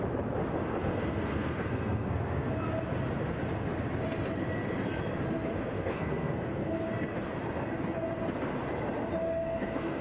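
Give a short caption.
Freight cars of a Florida East Coast Railway train rolling past close by: a steady rumble and rattle of wheels over the rails.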